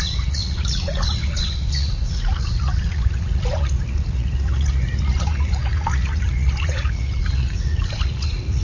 Chastre, Belgique - Orne river
A plane, a train going to Namur and a quiet river called Orne.